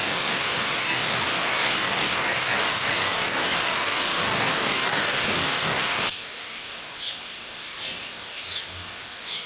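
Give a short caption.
Thunderstorm.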